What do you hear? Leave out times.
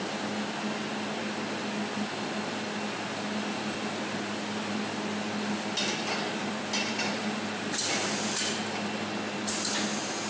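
Automatic in-line carton sleeve-wrapping machine running.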